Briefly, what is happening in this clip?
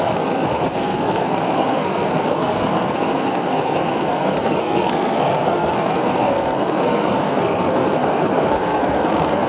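Sathodi waterfall, several strands of water falling onto rock and into a pool.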